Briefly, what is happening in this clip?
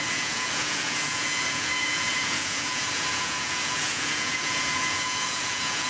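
Multi-blade rip saw in a sawmill running as wood slabs are fed through it: a steady, dense hissing machine noise with a whine that comes and goes.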